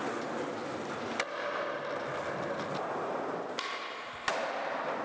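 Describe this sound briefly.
Skateboard wheels rolling on smooth concrete, with the sharp clacks and slaps of the board popping, flipping and landing.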